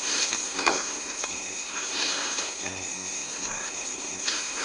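Night insect chorus: crickets trilling steadily in one high continuous tone. A few soft rustles of grass and vegetation, the largest near the end.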